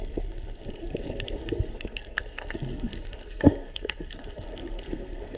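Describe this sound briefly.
Water heard underwater: a muffled rush with a low rumble and scattered sharp clicks.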